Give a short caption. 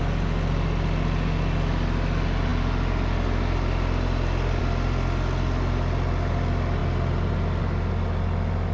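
Tractor's diesel engine running steadily under load as it pulls a middle buster plow down the potato rows, digging the potatoes out.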